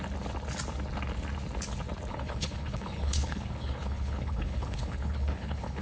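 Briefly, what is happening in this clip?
Khmer khor mam stew boiling in a clay pot: a steady bubbling over a low hum.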